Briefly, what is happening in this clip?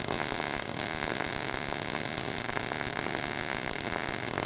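Short-circuit MIG welding arc on .030 wire at 17.8 volts and 235 wire feed speed, running a root pass.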